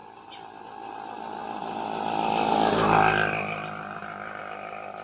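A small vehicle engine, motorcycle-like, running and growing louder to a peak about two and a half seconds in, then fading away, as when a vehicle passes by.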